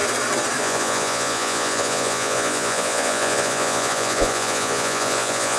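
Sewing machine running steadily at speed, stitching free-motion embroidery on hooped fabric. A single sharp click comes about four seconds in.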